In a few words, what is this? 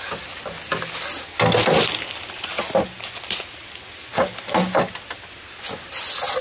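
wood chopping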